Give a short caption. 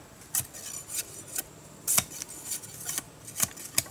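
Hand saw cutting through a wooden log in a fast, steady back-and-forth rhythm.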